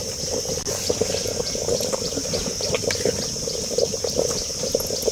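Thick, wet mango pulp being spooned into glass tumblers: irregular soft wet plops and scrapes, with small clicks of the spoon against the glass.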